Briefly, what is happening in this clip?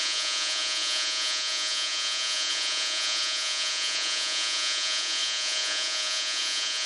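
Electric drill running steadily, spinning a brass screw coated in abrasive grinding compound against the steel muzzle of a 9mm carbine barrel to lap a new crown.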